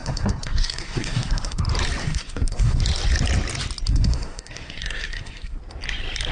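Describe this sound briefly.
Irregular low rumbling and thumps of wind buffeting the microphone on a small boat at sea, with water against the hull.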